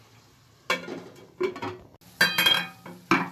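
Metal cookware clanking and scraping against an aluminium cooking pot: several sharp knocks from about half a second in, the loudest ringing briefly, over a faint sizzle.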